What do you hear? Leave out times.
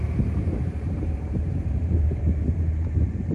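Dodge Ram 3500 pickup's engine running with a steady low drone as the truck pulls away towing a loaded flatbed car trailer, with scattered knocks and rattles as the trailer rolls past.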